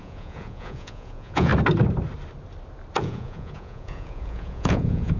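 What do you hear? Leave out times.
Steel hammer striking a pry bar and the bar levering nails out of wooden pallet slats: irregular metal-on-metal strikes, knocks and wooden clunks.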